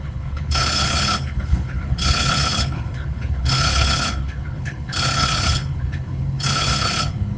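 Railway level-crossing warning bell ringing in repeated bursts, about one every second and a half, with a low steady rumble underneath.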